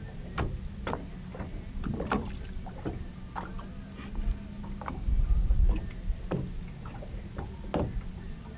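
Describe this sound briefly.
Small waves slapping against a boat hull in irregular short knocks, over a faint steady low hum.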